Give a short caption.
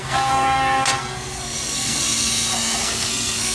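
Steady hum of a robotic machining cell, with scattered sharp clicks and knocks and a brief pitched tone.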